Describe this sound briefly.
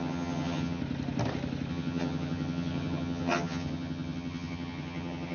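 Stihl 070 chainsaw's big single-cylinder two-stroke engine idling steadily off the cut.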